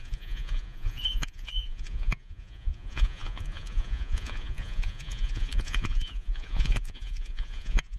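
Specialized Demo downhill mountain bike descending a rocky dirt trail at speed: tyres rolling over stones, with frequent sharp knocks and rattles from the chain and frame. Wind rumbles on the camera's microphone, and the level dips briefly near the end.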